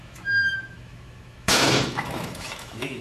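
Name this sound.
wooden beam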